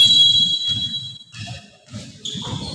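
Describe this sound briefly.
Volleyball referee's whistle blown in one long steady blast.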